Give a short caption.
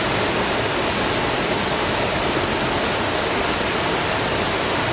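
Waterfall.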